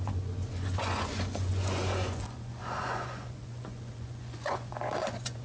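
Soft handling sounds of hands setting potato-dough balls into a plastic tray and lifting it, with a few sharp knocks near the end, the loudest just before it ends. A low hum runs underneath and stops about two seconds in.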